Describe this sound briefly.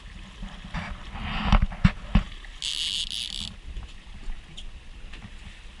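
Fishing reel drag buzzing in three short bursts as a hooked fish pulls line off during the fight.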